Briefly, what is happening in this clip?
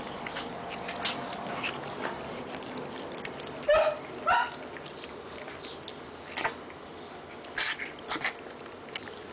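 Four-week-old Siberian husky puppies eating kibble from a tray: a patter of small clicks and crunches from the food.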